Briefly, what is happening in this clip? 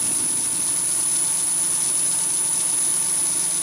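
Chinese mini lathe running steadily at about 1220 rpm, the motor and drive humming under a constant high whine, while a turning tool takes the hexagon off a part held in the three-jaw chuck.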